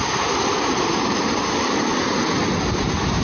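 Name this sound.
ocean waves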